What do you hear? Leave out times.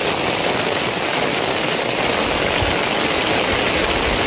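Heavy rain falling steadily and hissing on wet ground and puddles.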